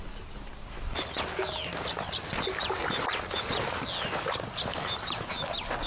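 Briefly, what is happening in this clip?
Small birds singing over fields.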